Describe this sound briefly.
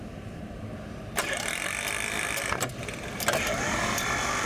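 Brushless DC gearmotor driving a toothed belt through a plastic pulley, running in repeated test cycles.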